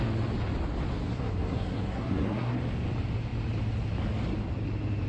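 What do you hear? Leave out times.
Sport motorcycle engine running steadily while riding, with wind rushing over the helmet microphone.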